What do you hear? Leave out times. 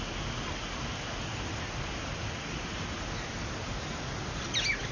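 Water running steadily over a small cascade into a garden pond.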